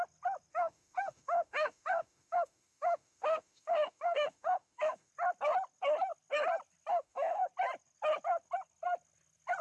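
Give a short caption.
Beagles giving tongue on a rabbit's trail.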